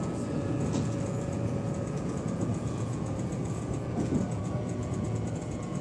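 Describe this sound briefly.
E129 series electric train running, with a steady rail and wheel rumble and occasional clicks.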